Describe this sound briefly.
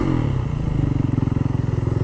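Yamaha WR450F supermoto's single-cylinder four-stroke engine under way, revving up and easing off several times as it accelerates and shifts.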